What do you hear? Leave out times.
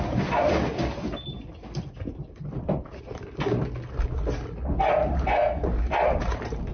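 A dog barking.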